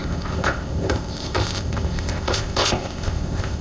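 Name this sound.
plastic parts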